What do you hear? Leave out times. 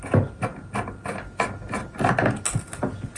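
Small screwdriver working out the screws of a 3.5-inch hard drive's metal case: a long, irregular run of faint light clicks, scrapes and taps of metal on metal, with the drive and screws knocked against a wooden table.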